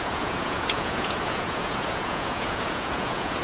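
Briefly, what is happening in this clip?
Steady rain falling on a window: an even hiss with frequent sharp ticks of single drops striking the glass.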